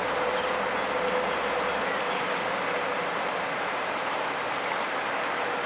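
Steady rushing outdoor background noise with a faint steady hum that fades out about three seconds in; a low rumble drops away about two seconds in.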